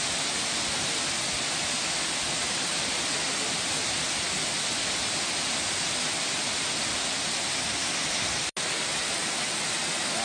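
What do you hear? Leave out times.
Waterfall cascading down a broad rock face.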